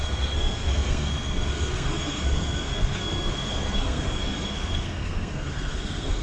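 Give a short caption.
Downtown street ambience: a steady low rumble of traffic with a thin, steady high-pitched whine above it that dips slightly in pitch a few times.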